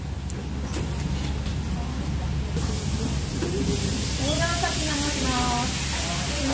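Frying gyoza sizzling on a griddle: a steady hiss that starts suddenly about two and a half seconds in and stops just before the end. Over its second half a voice hums, rising and falling in pitch.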